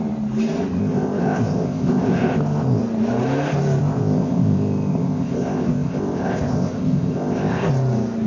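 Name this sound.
pickup exhaust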